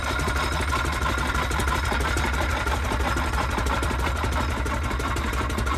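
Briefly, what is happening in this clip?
Vintage Holt engine running steadily, with a deep low hum and an even, fast run of firing beats.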